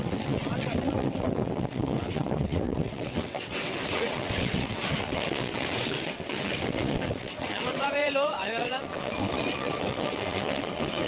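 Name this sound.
train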